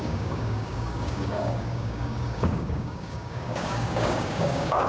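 Bowling ball rolling down the lane with a low, steady rumble, then striking the three remaining pins with a clatter about four to five seconds in.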